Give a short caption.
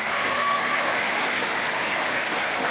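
Crowd applauding: many people clapping in a dense, steady round.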